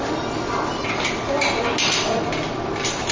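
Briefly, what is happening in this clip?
Metal parts of a printer stand being handled and fitted together by hand.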